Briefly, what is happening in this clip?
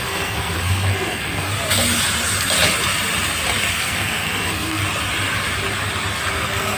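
Frozen pork chops and beef tapa sizzling steadily in a hot stainless electric skillet with no oil.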